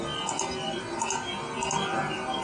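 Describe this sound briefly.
Computer mouse clicking, a dozen or so faint single clicks at uneven intervals, as drum channels in a recording program are set one by one to send to the mixer.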